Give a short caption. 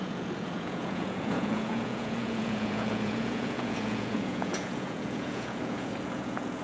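Diesel engines of heavy construction machinery running steadily, their speed shifting now and then.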